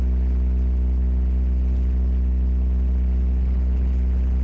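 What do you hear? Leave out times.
A boat's engine running steadily under way, heard on board as a loud, even drone that does not change pitch.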